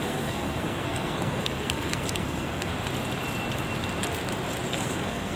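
Steady, even rushing background noise of a busy open-air plaza, with a few faint short high tones about one and a half to two and a half seconds in.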